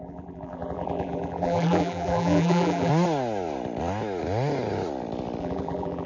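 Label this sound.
chainsaw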